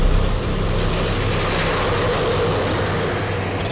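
Otokar Tulpar tracked infantry fighting vehicle running: a steady engine and track noise at an even level.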